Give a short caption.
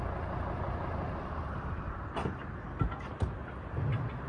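Steady rumble of road traffic passing on the bridge overhead.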